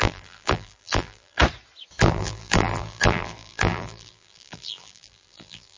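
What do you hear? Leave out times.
Steel cleaver chopping boiled chicken on a wooden cutting board.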